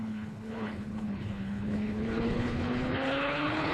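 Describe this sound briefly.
Rally cars at full speed on a gravel stage: a Porsche 911 GT3's flat-six revving hard and falling back through gear changes as it passes.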